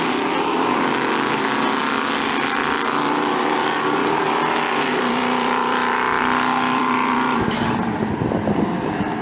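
Drag racing car's engine at full throttle, running hard down the drag strip after the launch. A sharp click comes about seven and a half seconds in, after which the engine tone gives way to a rougher noise.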